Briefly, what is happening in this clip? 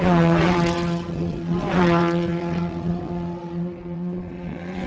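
Race car doing a burnout, tyres spinning and smoking. The engine is held high and steady, with repeated surges of harder revving that each drop away again.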